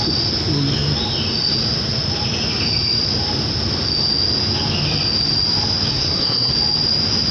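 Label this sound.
insect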